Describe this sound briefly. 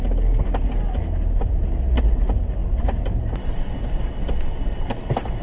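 Truck driving, heard from inside the cab: a steady low road rumble with frequent small clicks and rattles.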